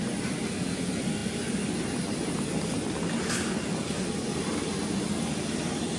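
Steady roar of jet aircraft noise across an airport apron, with a brief hiss about three and a half seconds in.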